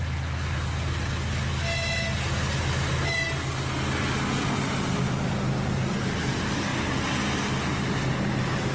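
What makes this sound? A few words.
freight train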